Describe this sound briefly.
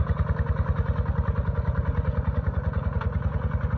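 Kubota tractor's diesel engine running steadily, with a fast, even beat of firing pulses and some mechanical clatter.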